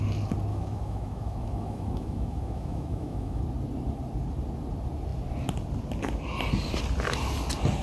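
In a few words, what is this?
hum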